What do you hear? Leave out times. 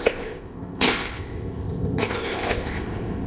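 Metal objects being handled, clinking and clanking in a handful of sharp knocks.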